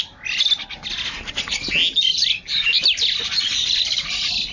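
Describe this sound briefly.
A flock of house crows calling over one another, many short harsh calls coming thick and fast, with higher chirps mixed in.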